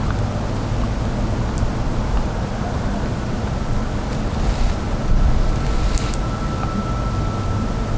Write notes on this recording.
a few wild boars churning in the ground, treading dry bushes and slurping in the field in the middle of the night. also an unidentified, modulated, sine sound/whine.